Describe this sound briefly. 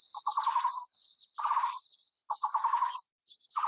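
Taiwan barbet calling.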